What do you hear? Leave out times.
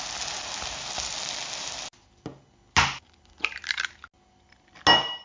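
Thin flour-and-cornflour batter crepe frying in oil in a nonstick pan, sizzling steadily.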